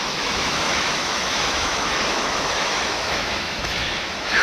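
Surf washing onto a sandy beach, a steady rushing sound. Near the end comes one short, loud call, falling in pitch, from the Cape fur seal held under the net.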